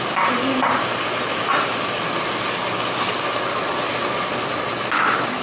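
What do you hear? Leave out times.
Pork ribs frying in a pot over high heat, a steady sizzle. Sharp clinks of kitchenware sound over it.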